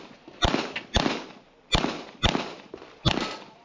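Pistol shots from a CZ Shadow 2 fired in quick succession, about six sharp cracks roughly half a second apart, each with a short echo.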